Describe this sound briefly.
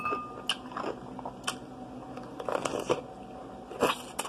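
Biting into and chewing a dill pickle.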